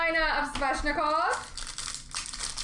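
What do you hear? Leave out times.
Plastic wrapping of Upper Deck hockey card boxes and packs being torn open and crinkled by hand, with repeated irregular bursts of tearing and rustling.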